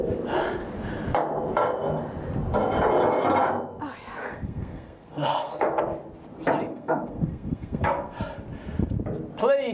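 Metal clinks and knocks of a socket wrench working on steel bolts and fittings, with muffled voices in between.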